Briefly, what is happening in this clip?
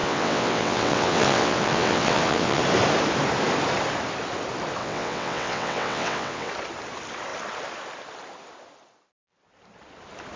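Ocean surf washing on the shore.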